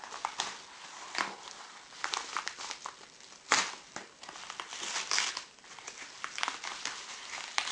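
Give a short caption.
Padded paper mailer envelope crinkling and crackling as hands pull and tear it open, with irregular clicks and a few louder snaps.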